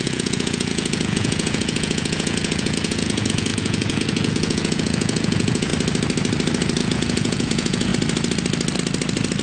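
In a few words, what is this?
model engine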